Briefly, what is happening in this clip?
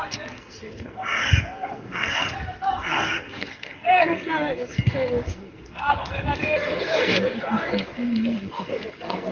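People's voices calling out and talking in two stretches.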